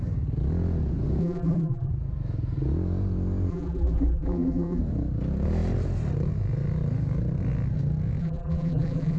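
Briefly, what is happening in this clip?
Two-stroke enduro motorcycle engine being ridden hard, its note repeatedly rising and falling as the throttle is opened and closed.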